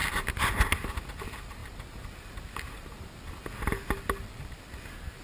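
Cable-pulley exercise machine being worked: the cable and pulley give a cluster of sharp clicks and knocks in the first second, then a few more knocks about four seconds in.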